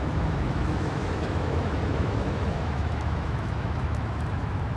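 Steady outdoor background noise: an even low rumble with a few faint, scattered light ticks.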